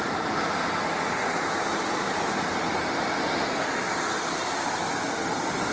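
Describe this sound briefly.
Two coupled Class 150 Sprinter diesel multiple units pulling away under power: their underfloor Cummins diesel engines rev up.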